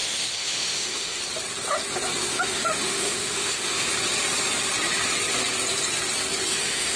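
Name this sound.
frying food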